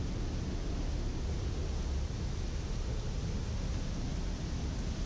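Pailón del Diablo waterfall pouring close by: a loud, steady rush of falling water.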